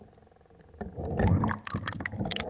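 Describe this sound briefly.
River water splashing and sloshing around a camera dipped in and lifted out of the water, with knocks from handling.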